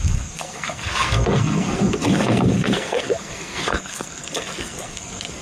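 A hooked northern pike splashing and thrashing at the surface beside a canoe as it is brought to the net, with irregular knocks against the boat.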